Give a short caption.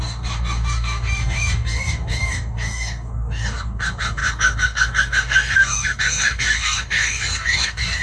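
Caged birds calling noisily.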